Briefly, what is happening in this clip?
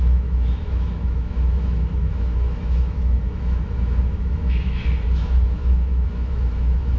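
STOTEK electric pre-heater furnace running with a steady low rumble while it holds near its set temperature.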